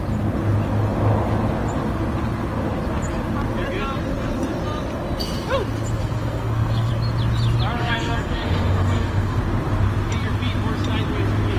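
Distant children's voices and calls carrying from a ball field over a low, steady hum. The sound drops away abruptly near the end.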